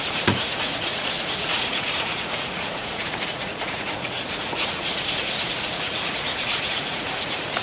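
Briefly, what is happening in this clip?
Cotton chamois rubbing over the waxed leather toe of a dress shoe in a steady soft hiss, buffing off the clouding of a fresh coat of hard mirror-gloss wax polish.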